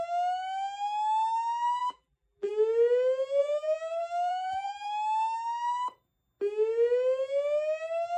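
Slow-whoop evacuation tone from a Notifier DVC voice evacuation system, sounded through a red wall-mounted speaker strobe. Each whoop is a rising sweep lasting about three and a half seconds, cut off abruptly, with a short silent gap before the next. The tail of one sweep ends about one and a half seconds in, then two full sweeps follow. It is the fire alarm's evacuation signal, played between repeats of the recorded voice message.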